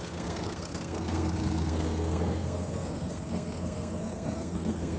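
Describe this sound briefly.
Yanmar crawler rice combine harvester running steadily while cutting rice, its diesel engine and threshing machinery giving a continuous mechanical drone.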